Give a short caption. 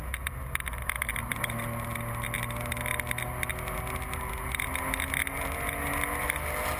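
Porsche 996 GT3's naturally aspirated 3.6-litre flat-six engine pulling hard at full throttle on a race track, heard from inside the car, its pitch repeatedly rising under acceleration and dropping at gear changes and braking, over steady tyre and wind noise.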